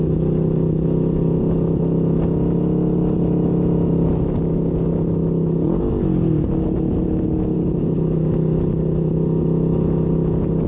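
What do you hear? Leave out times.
Side-by-side UTV engine running, heard from inside the open cab.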